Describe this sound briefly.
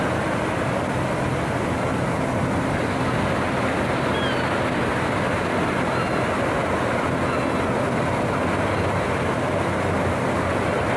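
Steady low engine rumble of a small motor boat under way, over a constant hiss.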